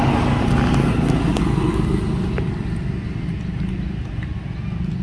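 An engine running steadily, a low hum that holds one pitch, with a few faint light clicks over it.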